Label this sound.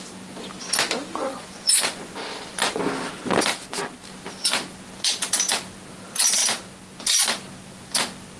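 electric arc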